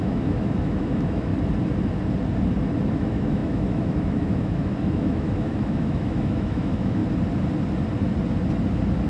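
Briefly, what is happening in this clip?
Steady low rumble of an Airbus A320 airliner in flight, heard from inside the cabin: engine and airflow noise.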